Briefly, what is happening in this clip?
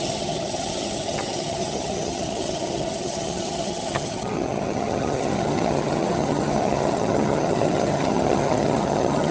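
Seasoned halibut fillets sizzling loudly on a hot Weber grill grate.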